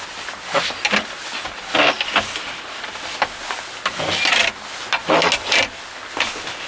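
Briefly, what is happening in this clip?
Camping gear handled and set down by hand inside a small van: a run of knocks, clunks and rustles.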